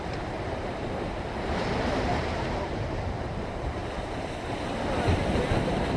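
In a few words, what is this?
ocean waves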